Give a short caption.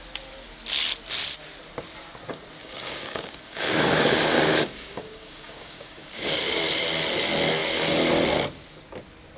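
Impact wrench run in bursts to tighten the steering rack's clamp bolts.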